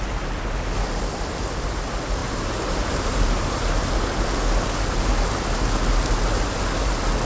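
Creek water pouring over the lip of a small concrete diversion dam: a loud, steady rush of falling water.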